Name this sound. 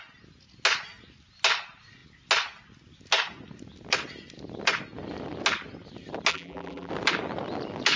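felling wedge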